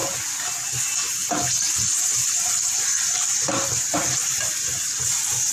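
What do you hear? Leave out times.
Cashews frying in hot ghee in a nonstick pan: a steady sizzle that slowly grows louder, under scattered scrapes and knocks of a plastic slotted spatula stirring them against the pan.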